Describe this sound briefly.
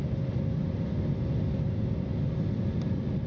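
Airbus airliner's cabin noise in flight shortly after takeoff: a steady low rumble of the jet engines and rushing air.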